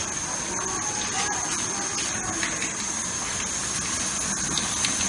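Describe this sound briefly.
Food cooking in pots on a gas stove.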